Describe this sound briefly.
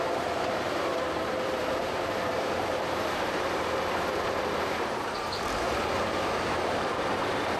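Heavy crawler bulldozer working: diesel engine running under load with a steady whine from the running gear and tracks.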